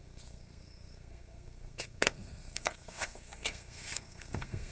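Paper picture-book pages being flipped and handled: a run of short, sharp papery snaps and clicks starting about two seconds in, over a faint low hum.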